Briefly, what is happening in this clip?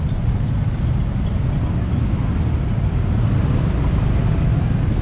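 Steady city road traffic noise: a continuous low rumble of engines and tyres.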